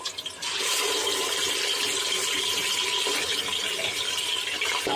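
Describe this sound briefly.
Chunks of raw meat sizzling in hot ghee in an aluminium pressure cooker.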